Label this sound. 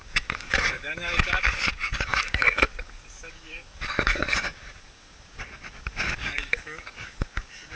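voice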